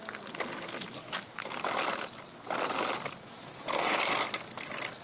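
Plastic wheels of a baby walker rolling over rough asphalt: a gritty rattle that swells and fades several times as the walker is pushed along, with a few sharp clicks.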